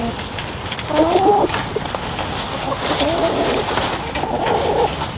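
Backyard hens clucking and calling as they forage, several drawn-out calls with the loudest about half a second in.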